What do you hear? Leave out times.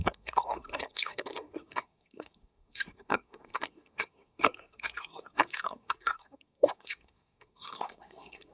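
Close-miked chewing and biting of a cream puff with a crisp top: soft crunches and wet mouth sounds in many short, irregular bursts.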